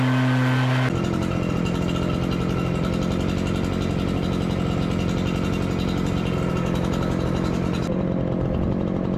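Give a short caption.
Stump grinder's gasoline engine running at a steady high speed.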